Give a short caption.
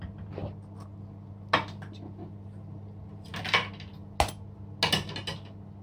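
Raw eggs being cracked one after another into a bowl: scattered sharp taps and shell cracks as each egg is knocked and broken open. A steady low hum runs underneath.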